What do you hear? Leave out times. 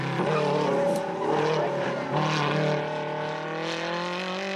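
Sports car engine revving hard while the car is drifted through a cone course. Its pitch rises and falls with the throttle, and tyres squeal on the tarmac.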